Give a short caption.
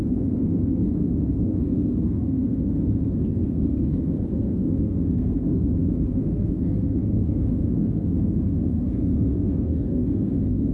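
Boeing 737's turbofan engines at climb thrust just after take-off, heard inside the cabin as a steady, deep drone.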